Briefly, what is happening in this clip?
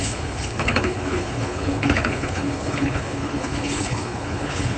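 Amtrak passenger train running along the track, heard from inside its rear car: a steady low rumble with faint steady tones. Scattered clicks and knocks come through it.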